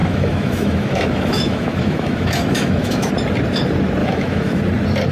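Short metallic clicks and clinks at irregular spacing as a wrench is worked on a steering rack end clamped in a steel vise, over a steady low hum.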